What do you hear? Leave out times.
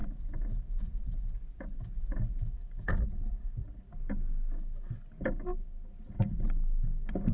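Small boat rocking on open water: irregular knocks and slaps over a steady low rumble.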